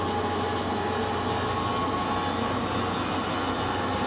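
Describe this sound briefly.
Oil transfer pump running steadily, pushing new hydraulic oil through a hose into the lift's hydraulic tank: an even, unchanging hum with a thin steady whine above it.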